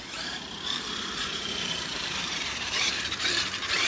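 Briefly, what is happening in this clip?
Traxxas X-Maxx RC monster truck's brushless electric motor and gear drive whining as it runs on 8S power.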